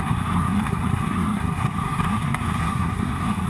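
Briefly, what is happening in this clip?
Jet boat engine running steadily under way, with the hull moving through river water.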